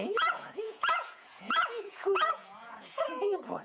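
Small white spitz-type dog giving a quick run of short whining yelps, about two a second, each rising and falling in pitch: excited greeting vocalising at its owner's return.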